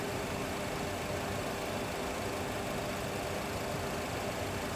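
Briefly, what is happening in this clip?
Steady cockpit noise of a Boeing 737 full flight simulator on short final: simulated engine and airflow noise with a faint steady hum, the number 2 engine shut down after a fire and one engine still running.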